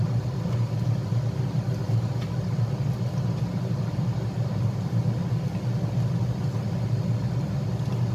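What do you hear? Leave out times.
Steady low mechanical hum.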